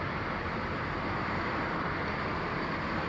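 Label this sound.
ambient noise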